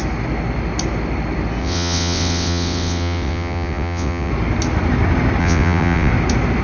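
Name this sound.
diesel locomotive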